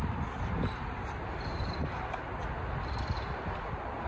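Wind rumbling unevenly on a phone microphone, with a single light click about two seconds in.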